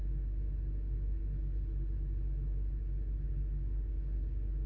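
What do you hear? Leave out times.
Train running steadily, heard from inside the driver's cab: a constant low rumble and hum.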